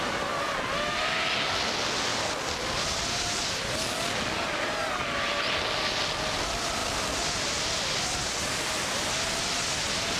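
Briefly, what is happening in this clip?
A racing quadcopter's four Emax RS2205 brushless motors spinning DAL propellers, recorded by the onboard camera. They make a buzzing whine that wavers up and down in pitch as the throttle changes, over a steady rushing noise from prop wash and wind.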